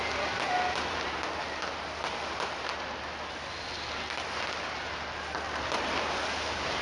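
Aerial fireworks going off in a quick, irregular string of sharp cracks and pops, about two a second with a short lull midway, over the steady hubbub of a large crowd.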